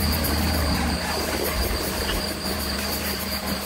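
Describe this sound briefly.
Crickets chirping steadily in the background, a fast even pulsing with a thin high ring, over a low steady hum. A colored pencil scratches softly on paper as a child colours.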